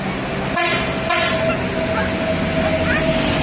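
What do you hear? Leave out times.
Tour bus horn.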